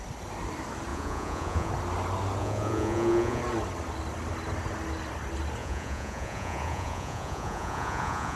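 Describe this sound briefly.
A vehicle passing by.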